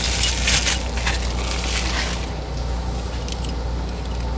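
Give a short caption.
Plastic bubble wrap crinkling as it is pulled off a small brass Lockwood padlock.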